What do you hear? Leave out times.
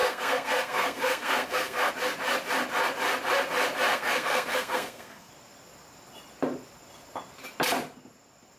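Hand sawing.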